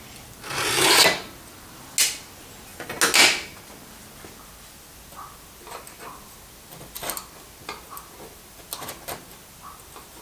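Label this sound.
angle grinder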